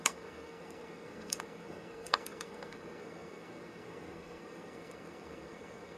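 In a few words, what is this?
clicks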